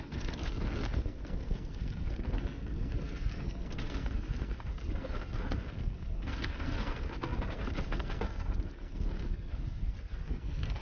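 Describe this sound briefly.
Wind buffeting the camera microphone over the rumble of a Yeti mountain bike's tyres on dirt and rock singletrack at speed, with frequent knocks and rattles as the bike hits rocks.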